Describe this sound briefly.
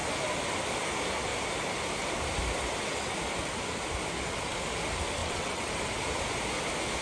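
Heavy rain pouring down steadily, a dense, even hiss of rainfall.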